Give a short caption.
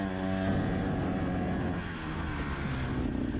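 KTM EXC 300 TPI two-stroke enduro motorcycle riding on trail under varying throttle.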